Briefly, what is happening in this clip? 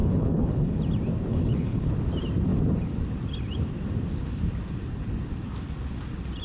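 Rolling thunder.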